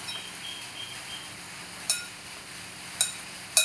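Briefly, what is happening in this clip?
Metal spoon clinking and scraping against a ceramic bowl and a foam takeout box while food is scooped out and eaten.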